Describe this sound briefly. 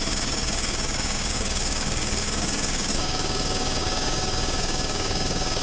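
Steady helicopter engine and rotor noise heard from inside the cabin, a constant mechanical drone with a fast rhythmic throb.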